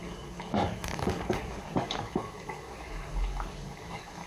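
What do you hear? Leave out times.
Pot of shrimp sinigang simmering, a soft steady liquid sound.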